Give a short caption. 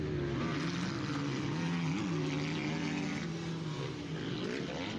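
Several motocross bikes' engines running hard around the track, their pitch climbing and falling as riders rev and shift.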